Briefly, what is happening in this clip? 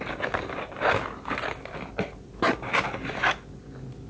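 Close-up chewing of fried fast food.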